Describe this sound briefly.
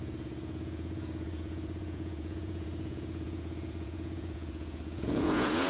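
Yamaha R15 V3's single-cylinder engine idling steadily.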